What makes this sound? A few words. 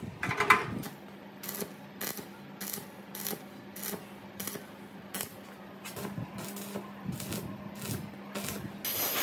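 spray hiss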